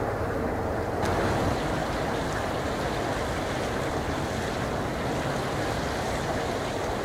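Boeing 747 freighter's four jet engines running with a steady, noisy roar as it moves along the runway, with wind buffeting the microphone. The sound shifts abruptly about a second in, taking on more hiss.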